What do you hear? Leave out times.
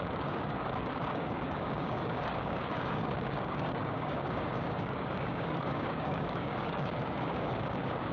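Steady engine and tyre noise inside a car cruising at highway speed, heard in the cabin.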